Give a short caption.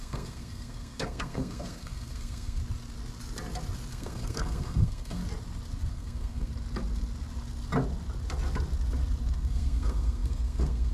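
Chicken leg quarters sizzling directly over hot charcoal on a grill, a steady frying hiss with scattered sharp pops and clicks.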